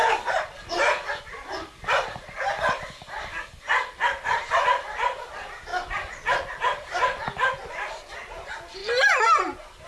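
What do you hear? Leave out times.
Many kennelled shelter dogs barking and yipping over one another.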